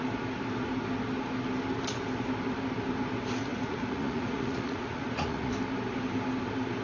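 A steady machine hum, with a couple of sharp clicks about one and a half seconds in and again a little past halfway.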